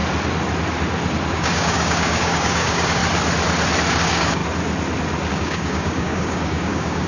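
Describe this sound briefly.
Kubota combine harvester running while it cuts and threshes rice: a steady diesel engine drone with a hiss of threshing and cutting noise over it, louder in some stretches than others.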